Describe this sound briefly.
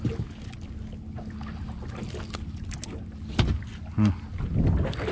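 Wind and water noise aboard a small open fishing boat with a steady low hum, and small clicks and rustles as a sea bass is unhooked and handled.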